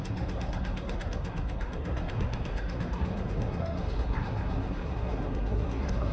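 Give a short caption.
City street ambience: steady traffic running past, with the continuous low rumble of passing cars and trams.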